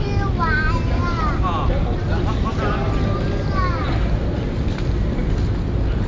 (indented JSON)
{
  "title": "臺灣大學, Da'an District, Taipei City - The university campus at night",
  "date": "2015-07-25 18:58:00",
  "description": "The university campus at night",
  "latitude": "25.02",
  "longitude": "121.54",
  "altitude": "11",
  "timezone": "Asia/Taipei"
}